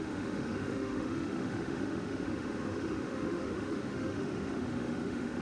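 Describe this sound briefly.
Cabin noise inside an airport automated people-mover shuttle train.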